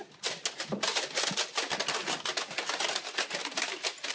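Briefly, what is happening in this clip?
Several Nerf blasters firing foam darts in quick succession.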